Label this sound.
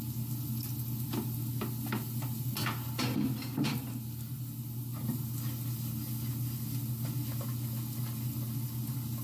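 sink tap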